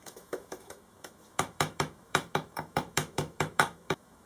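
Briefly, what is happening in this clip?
Rapid sharp taps of a thin metal tool scraping and knocking in a tin can of packed moulding sand while the sprue is dug out wider.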